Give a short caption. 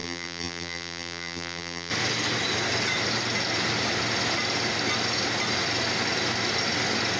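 Compressor-powered borehole drilling rig running: a steady, loud machine noise with a hiss.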